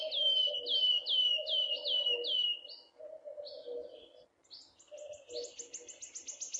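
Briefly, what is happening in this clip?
Birds singing and calling.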